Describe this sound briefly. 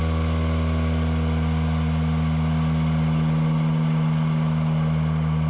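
Light aircraft's engine and propeller running loud and steady at power, as held through a power-on stall.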